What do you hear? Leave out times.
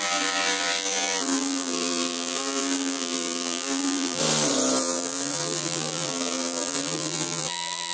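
Power tool grinding stone, its whine wavering in pitch as it bears into the stone over a steady hiss.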